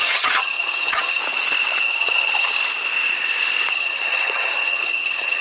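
Night insects trilling on one steady high note. Near the start there is a brief swish of leaves and a few sharp snaps as someone pushes through leafy undergrowth.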